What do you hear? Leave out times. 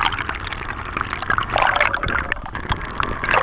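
Underwater sound heard through a GoPro's waterproof housing: muffled water movement and gurgling, broken by many sharp clicks and knocks.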